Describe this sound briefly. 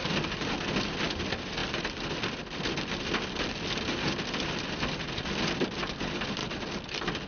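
Hail and rain pelting the windshield and body of a vehicle, heard from inside the cab: a dense, continuous patter of countless small impacts.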